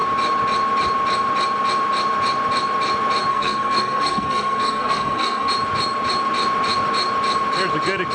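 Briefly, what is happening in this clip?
Metal lathe boring the hub of a cast iron pulley: the boring bar cuts with a steady high-pitched ring and a quick regular pulsing. The cut is uneven over patches of rough casting, and the bar's tip is flexing.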